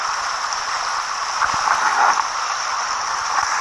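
Steady rush of water churned up by a boat moving at speed across a lake, with a few brighter splashes about two seconds in.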